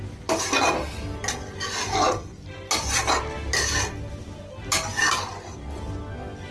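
Metal spatula scraping and stirring in an aluminium kadai, turning vadas through thick masala gravy, in a series of separate scrapes about every half second to second.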